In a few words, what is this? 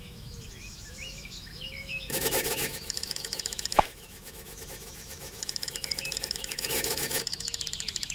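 fly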